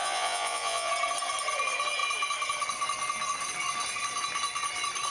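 Cowbells being shaken hard in a continuous clanging din. This is the noise-making that answers each verse of a Bavarian Haberfeldtreiben. The ringing fades out near the end.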